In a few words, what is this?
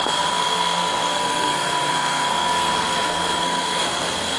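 electrical hum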